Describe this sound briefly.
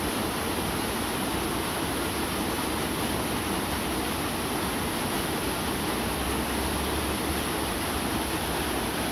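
Waterfall pouring down a rock face and splashing into the pool below: a steady, loud rush of falling water.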